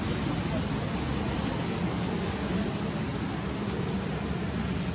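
Steady outdoor background noise: a continuous low rumble and hiss at an even level, with no distinct events standing out.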